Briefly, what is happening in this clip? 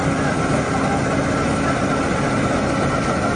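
Self-propelled combine harvester running steadily while cutting standing wheat.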